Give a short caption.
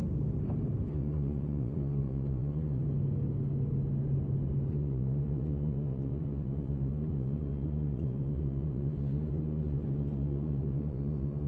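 Steady cabin rumble inside an Airbus A330-200 powered by two GE CF6-80E1 engines: a dense low drone with a faint, slightly wavering high whine above it.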